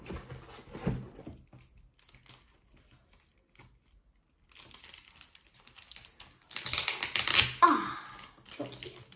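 Foil trading-card packet being handled and torn open: a few light handling clicks, then a dense crackling, crinkling burst lasting about a second, about six and a half seconds in.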